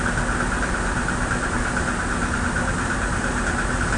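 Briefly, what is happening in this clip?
Water fizzing and bubbling steadily through a small glass dab rig's fritted-disc percolator as smoke is drawn through it in one long, unbroken pull.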